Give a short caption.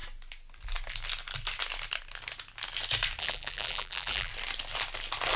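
Foil wrapper of a Magic: The Gathering Innistrad.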